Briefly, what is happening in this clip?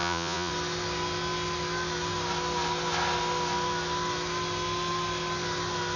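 Robot-held palm sander running steadily while wet-sanding a solid-surface panel: a constant motor whine that wavers and dips slightly in pitch as the pad works across the surface, over the hiss of the sanding.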